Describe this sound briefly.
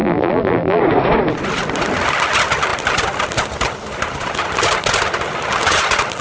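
Anar fountain firework burning as a table fan spins it, a steady hissing rush of sparks.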